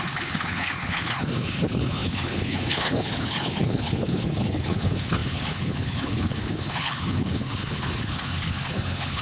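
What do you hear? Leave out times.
JCB 3CX backhoe loader's diesel engine running steadily while the backhoe arm digs, with a few knocks and scrapes of the bucket on stony ground.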